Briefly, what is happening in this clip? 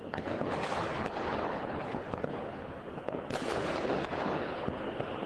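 Fireworks and firecrackers going off all around a city: a continuous crackle and rumble of many bangs, with several sharper, louder reports and a few short whistles.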